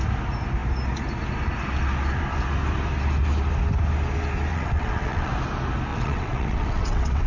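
Inside a stationary car, an idling engine makes a steady low hum with an even hiss over it, and a few faint short clicks.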